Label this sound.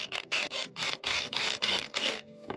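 ratchet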